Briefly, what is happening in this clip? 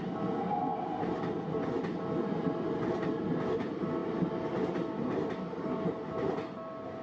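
A Keikyu New 1000 series electric train of three coupled sets rumbles over the level crossing, its wheels clacking over the rail joints.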